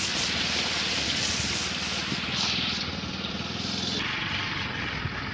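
Small motorcycle engine running steadily while riding, with a loud hiss over it that eases about three and a half seconds in.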